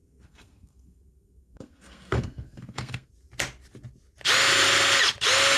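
Milwaukee M18 cordless drill run in three short bursts at full speed, each with a steady motor whine that winds up and then down; the last burst starts near the end. The drill is being test-run on a freshly repaired M18 5Ah battery, showing the battery now powers the tool. Before the bursts come a few knocks and clicks as the battery is handled and fitted to the drill.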